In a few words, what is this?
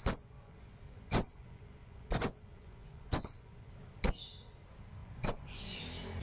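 lovebird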